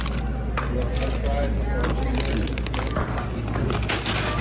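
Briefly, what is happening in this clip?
Plastic bags of frozen broccoli crinkling and crackling as they are handled, in short irregular bursts over a steady low hum.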